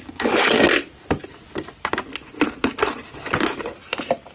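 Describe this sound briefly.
Plastic packaging crinkling and rustling in repeated short bursts as small plastic items are handled and opened, with sharp plastic clicks in between.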